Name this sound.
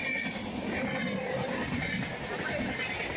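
train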